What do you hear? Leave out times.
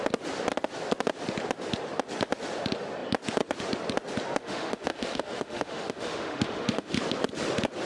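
Aerial fireworks going off in a dense barrage.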